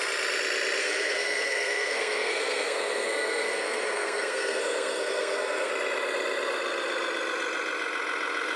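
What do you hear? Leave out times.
Radio-controlled model tracked dumper (a Morooka crawler carrier) driving over gravel: a steady engine-like drone with rattling from its drive and tracks, the pitch falling and rising with its speed.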